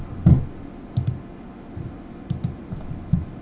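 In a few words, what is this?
clicking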